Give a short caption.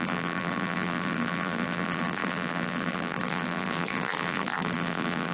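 Frame wire and a wooden beehive frame being handled on a wiring board.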